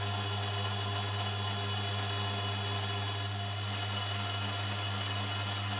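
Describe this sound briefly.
Milling machine running a face mill across a gunmetal block, squaring the stock: a steady, even hum from the spindle and cut with no change in pitch.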